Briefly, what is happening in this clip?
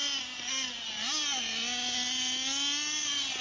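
Nitro (glow-fuel) engine of a radio-controlled Subaru rally car revving hard and falling back over and over as it is driven, its pitch climbing on the throttle and dropping between bursts.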